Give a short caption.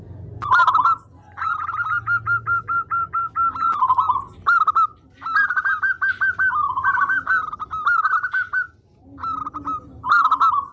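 Zebra dove (local perkutut) singing.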